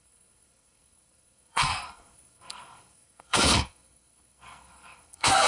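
A person coughing three times, about two seconds apart, with short breaths between, as an oral irrigator tip is held against her tonsil at the back of the throat.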